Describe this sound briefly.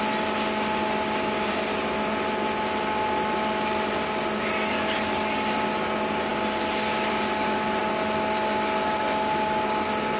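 A steady machine drone: several fixed tones over a hiss, unchanging in level.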